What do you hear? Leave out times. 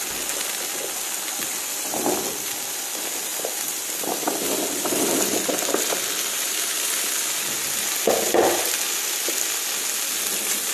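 Diced raw potatoes sizzling in hot oil in a non-stick frying pan.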